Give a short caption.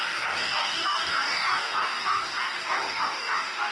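Sound decoder in an OO gauge model of an SECR Wainwright D class 4-4-0, playing steam chuffs through the model's small speaker.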